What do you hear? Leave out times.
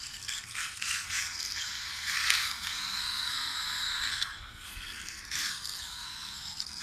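RC drift car's electric motor and gears whining, rising and falling in pitch with repeated bursts of throttle, with the tyres scrubbing on rough asphalt.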